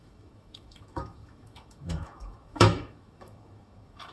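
Wooden spatula knocking and scraping now and then against a frying pan of beef in sauce, a few scattered light knocks with the loudest about three seconds in.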